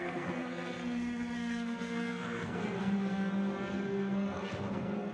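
Several racing car engines running hard at once, their pitch rising and falling.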